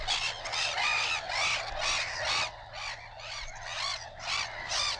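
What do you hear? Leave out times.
Gulls crying: a rapid series of harsh, repeated calls, several overlapping, played from a flexi-disc record.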